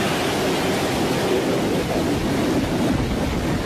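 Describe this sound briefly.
Electron rocket's nine Rutherford first-stage engines at liftoff.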